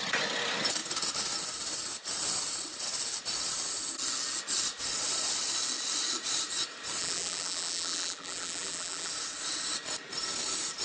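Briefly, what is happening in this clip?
Woodturning tools cutting into wood spinning on a lathe: a rough, continuous scraping full of short clicks.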